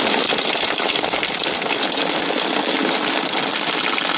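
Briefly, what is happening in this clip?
Running water as a background nature-sound track: a steady, faint hiss of flowing water with many small crackles and ticks in it.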